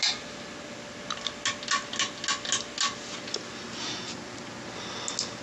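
Pull-chain switch on a Craftmade Piccolo ceiling fan clicking as the chain is pulled: two clicks, then a quick run of about six over a second and a half, then two more near the end.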